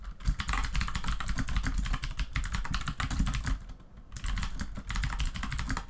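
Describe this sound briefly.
Typing on a computer keyboard.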